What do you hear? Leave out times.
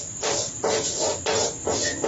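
Chalk writing on a blackboard.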